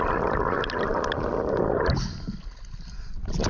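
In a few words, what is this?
water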